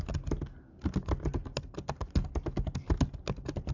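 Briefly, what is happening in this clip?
Typing on a computer keyboard.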